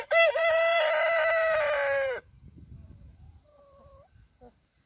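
Buff Orpington rooster crowing: a couple of short opening notes, then one long held note that drops in pitch and cuts off about two and a half seconds in. Quieter chicken calls follow.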